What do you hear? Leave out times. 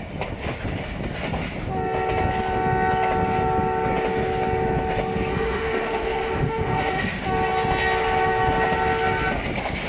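Multi-tone air horn of the leading ZCU-20 diesel locomotive.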